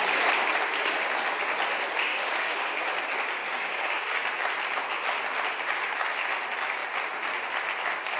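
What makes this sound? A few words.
applause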